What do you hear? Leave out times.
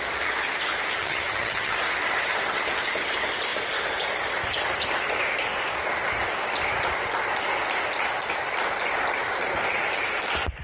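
A church congregation applauding in a standing ovation, dense and steady.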